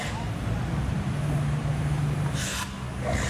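Road vehicle running close by: a steady engine hum under a noisy wash, with bursts of hiss about a third of half a second in and again near the end. The sound cuts off suddenly just before the end.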